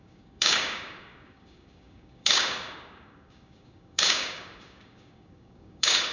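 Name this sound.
air pistol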